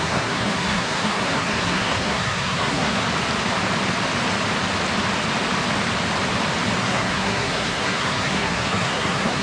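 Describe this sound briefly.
Mountain river flowing: a steady, unbroken sound of running water.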